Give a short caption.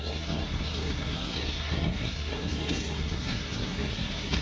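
Pakistan Railways diesel-hauled passenger train running past: the locomotive's low engine drone fades as it moves away while the coaches roll by with a steady rumble and clatter over the rail joints.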